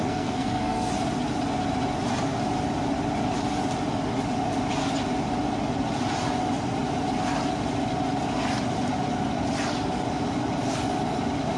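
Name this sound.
stirring rice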